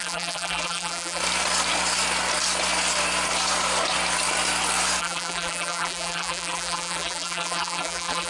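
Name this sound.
immersion blender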